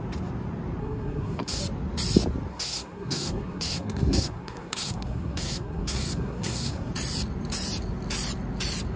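Rust-Oleum aerosol spray paint can spraying in short hissing bursts, about two to three a second, starting about one and a half seconds in, over a steady low background rumble.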